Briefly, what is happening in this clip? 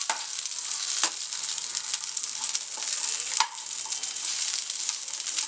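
Whole green chillies sizzling in hot oil in a pan while a spatula stirs them. Frequent short clicks and scrapes of the spatula against the pan sound over the steady frying hiss.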